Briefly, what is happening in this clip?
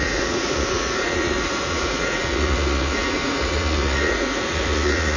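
Wahl electric hair clipper running with a steady buzz as its blade cuts a straight line along the front hairline.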